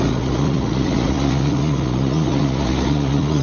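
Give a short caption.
Benelli 502C motorcycle's 500 cc parallel-twin engine running at a steady cruise.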